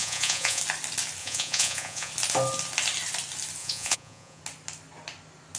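Whole cumin seeds and bay leaves sizzling and crackling in hot mustard oil in an aluminium kadai, the tempering (phoron) for a curry. The sizzle drops away suddenly about four seconds in, leaving a few light clicks of a metal spatula stirring in the pan.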